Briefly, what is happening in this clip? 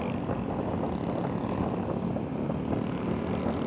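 Wind rushing over the microphone of a scooter ridden at speed, with the engine's steady drone underneath.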